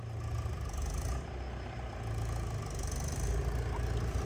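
Mahindra 475 tractor's diesel engine running as the tractor drives closer, with a low, throbbing sound that grows steadily louder.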